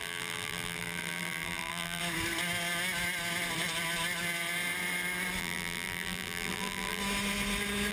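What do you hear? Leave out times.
Club 100 TKM 115cc two-stroke kart engine at racing speed, heard from the kart itself.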